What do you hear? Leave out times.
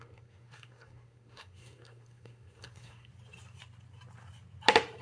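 Food-preparation handling sounds: scattered light clicks and taps.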